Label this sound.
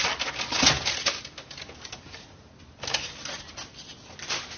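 tissue paper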